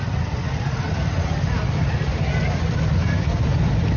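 Steady low rumble of a vehicle engine running close by, slowly growing louder, with faint voices of a crowd behind it.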